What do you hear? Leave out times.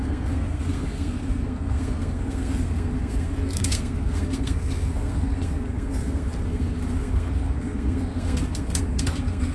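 Steady low machine hum of room equipment.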